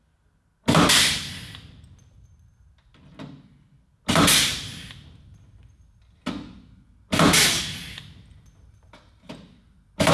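Pneumatic pop-rivet puller setting aluminium blind rivets in a sheet-metal fuselage sill, four rivets about three seconds apart. Each pull is a sharp snap that fades over about a second, with smaller clicks between pulls as the tool is moved to the next rivet.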